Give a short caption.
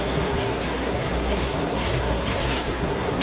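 Chicken pieces frying in oil in a stainless steel pan: a steady sizzle with scattered pops and crackles while tongs turn the pieces.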